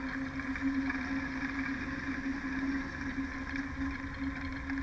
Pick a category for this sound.
Soundscapes > Nature